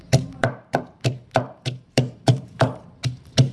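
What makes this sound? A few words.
mortar and pestle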